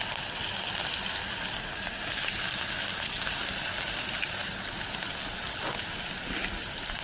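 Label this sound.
frying onions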